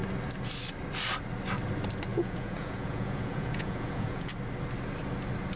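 Paper wrapper crinkling and tearing as a wooden stir stick is unwrapped, with a few sharp rustles in the first two seconds and lighter ticks after. Under it runs the steady low hum of the car.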